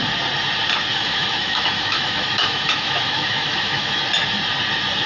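Metal spoon clinking lightly against a glass bowl while stirring a thick yogurt salad: a handful of scattered clinks, the sharpest about halfway through, over a steady faint hiss.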